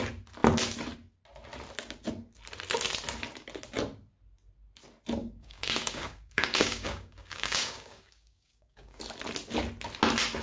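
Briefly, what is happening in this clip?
Crunchy slime full of small beads being squeezed and kneaded by hand, crackling and popping in repeated bursts with short pauses between squeezes.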